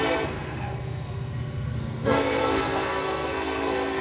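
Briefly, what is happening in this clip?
Freight train passing close by.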